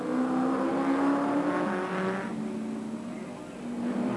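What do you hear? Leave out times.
A touring-car racing engine passing under power, from an off-air TV recording.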